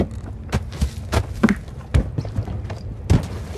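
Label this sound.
footsteps and thuds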